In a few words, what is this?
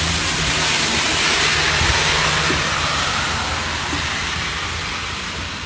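rain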